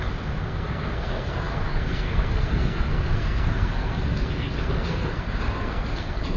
walking in the Street, Traffic noise, Various shops